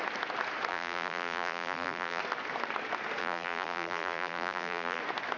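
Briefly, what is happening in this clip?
Concert audience applauding: a dense, steady clatter of many hands clapping.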